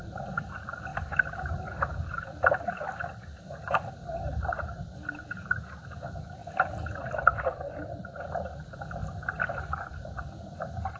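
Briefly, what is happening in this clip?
Water lapping and slapping against a plastic kayak hull, a fluctuating low rumble that goes on throughout, with scattered small clicks and knocks.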